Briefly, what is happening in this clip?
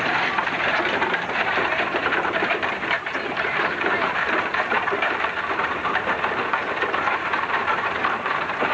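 A horse-drawn covered wagon rolling, with a steady rattle and clatter from its wheels and wooden frame.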